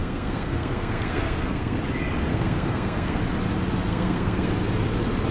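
Steady low outdoor rumble, of the kind traffic or a nearby engine makes, with a thin steady high whine and a few faint short chirps scattered through it.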